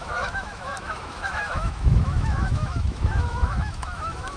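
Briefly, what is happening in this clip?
A flock of Canada geese honking in flight: many short, overlapping calls all the way through. Two stretches of low rumble on the microphone break in.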